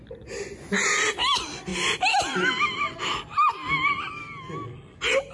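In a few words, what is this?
laughter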